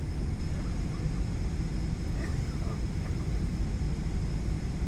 Soundscapes > Other
250829 022244 SA Airplane landing Binaural
Airplane landing (binaural, please use headset for 3D effects). I made this binaural recording while sitting almost in the back of an airplane ready for landing. First, one can hear the airplane flying slowly while some passengers are caughing, and the pilot’s announcement for landing at #00:26. Then, the plane will continue its way, and will land at #9:21. The recording continues until the aircraft slows down. Recorded in August 2025 with a Zoom H5studio and Ohrwurm 3D binaural microphones. Fade in/out and high pass filter at 60Hz -6dB/oct applied in Audacity. (If you want to use this sound as a mono audio file, you may have to delete one channel to avoid phase issues).
aircraft, airplane, ambience, announcement, atmosphere, binaural, engine, field-recording, flight, fly, flying, jet, landing, noise, passengers, people, plane, Saudi-Arabia, soundscape, travel, travelling, trip, voices